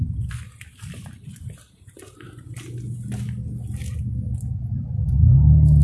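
Footsteps and handling noise of a phone camera, irregular clicks and scuffs, over a low steady hum that grows much louder about four and a half seconds in.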